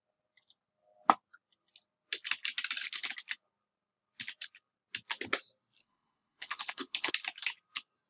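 Computer keyboard typing in several bursts of rapid keystrokes, with short pauses and a few single clicks between.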